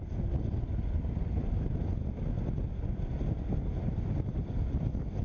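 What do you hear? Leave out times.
Steady wind rush over the microphone of a motorcycle-mounted camera at riding speed, with the motorcycle's engine running steadily underneath.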